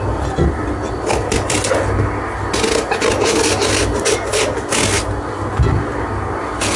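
Blade scraping strips of skin off an eggplant: faint, quick, irregular scraping strokes, coming thicker for a couple of seconds in the middle.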